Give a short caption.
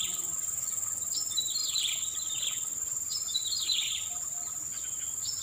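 Insects trilling in a steady high-pitched chorus.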